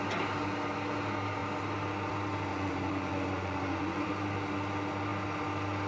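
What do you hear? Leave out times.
Diesel engines of a hydraulic excavator and a Hino dump truck running steadily while the excavator loads red earth into the truck's steel bed.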